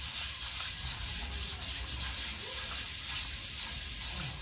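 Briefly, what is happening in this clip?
Soapy steel skid plate scrubbed by hand with back-and-forth rubbing strokes, as it is washed before painting.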